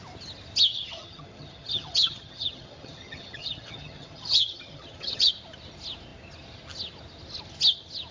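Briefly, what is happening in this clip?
House sparrows chirping.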